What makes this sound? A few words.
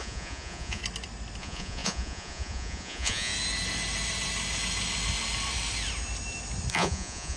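electric screwdriver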